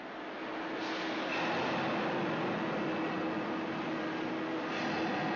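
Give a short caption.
Loud, dense shipyard work noise: heavy industrial machinery with a steady hum running through it and a few sharp knocks.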